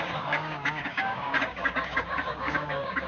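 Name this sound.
goose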